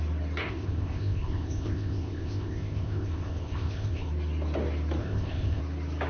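Steady low hum, with three faint knocks spread through it.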